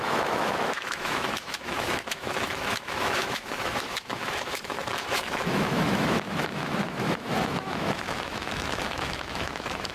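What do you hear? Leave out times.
Heavy rain falling steadily, with a dense run of sharp, close drop hits.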